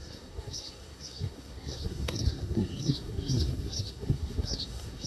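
Small birds chirping, short high notes repeated about two or three times a second, over a low, uneven rumble of wind on the microphone.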